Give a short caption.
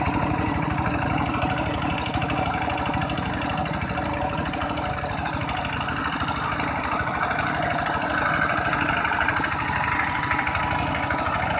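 Single-cylinder diesel engine of a walk-behind two-wheel hand tractor chugging steadily as its cage wheels churn through a flooded rice paddy.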